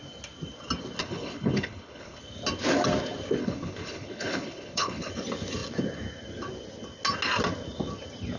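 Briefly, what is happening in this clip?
Metal spoon stirring meat in a metal cooking pot, clinking and scraping against its sides in irregular light knocks.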